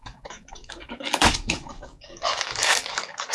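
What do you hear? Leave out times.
Plastic wrapping and trading-card packs being torn open and crinkled by hand, in several spells of rustling and ripping with small sharp clicks between.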